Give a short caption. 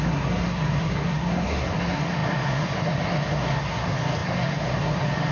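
Barreto 30SG hydraulic stump grinder's engine running steadily as its cutter wheel grinds into a stump.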